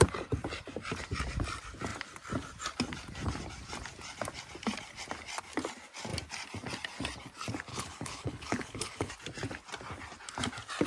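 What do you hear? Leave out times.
Footsteps walking steadily along a forest trail, a quick, uneven run of scuffs and thuds, with panting breath close to the microphone.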